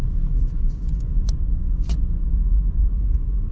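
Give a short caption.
Steady low rumble of a car driving slowly, heard from inside the cabin.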